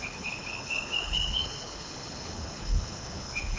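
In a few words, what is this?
bird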